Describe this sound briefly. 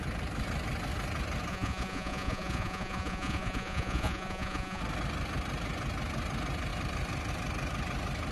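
An engine running steadily at an even pace.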